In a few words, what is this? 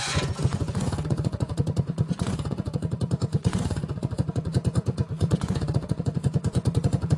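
small engine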